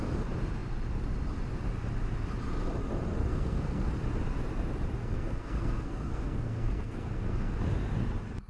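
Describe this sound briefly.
Honda CL500's parallel-twin engine running steadily as the motorcycle is ridden along.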